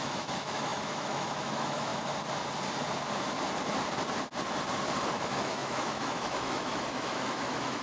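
Steady wind rush and engine hum from a Kawasaki Z1000SX's inline-four cruising at constant road speed, with tyre hiss on a wet road. The sound drops out for a moment about halfway through.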